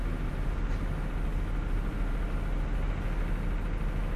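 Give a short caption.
Steady low rumble of urban outdoor background noise: distant city traffic.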